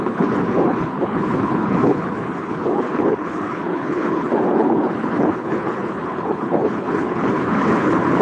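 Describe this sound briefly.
Kamaz rally truck's diesel engine revving, its pitch rising and falling, with wind buffeting the microphone.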